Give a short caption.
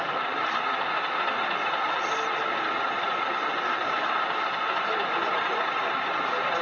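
Steady engine-like drone from a model Class 37 diesel locomotive running slowly with its passenger train, over a murmur of voices in a busy hall.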